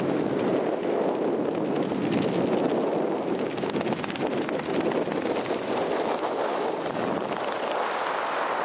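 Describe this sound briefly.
Airflow buffeting the camera's microphone during a parachute descent under an open canopy.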